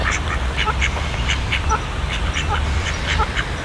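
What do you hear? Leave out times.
Ducks quacking, many short calls overlapping at an uneven pace, over a steady low rumble.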